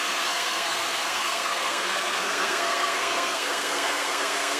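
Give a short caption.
Handheld hair dryer running steadily: a constant rush of air over a steady motor hum.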